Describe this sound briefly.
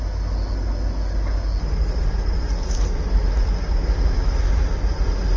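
Distant EMD SD40 diesel locomotive and its train approaching: a low rumble growing steadily louder.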